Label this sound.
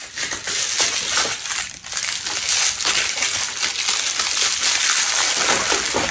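bubble wrap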